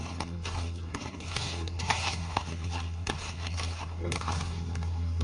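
A metal fork scraping and clicking against a plastic bowl while it stirs crayfish (janga), the hard shells rustling and clicking against one another in quick irregular strokes, over a steady low hum.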